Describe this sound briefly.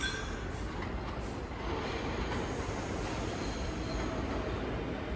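New York City subway train approaching the station on the Lexington Avenue line, its rumble growing steadily louder as it nears the platform.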